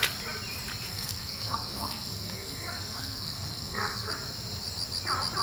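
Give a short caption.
Insects trilling: a high, rapidly pulsing trill in long runs broken by short pauses.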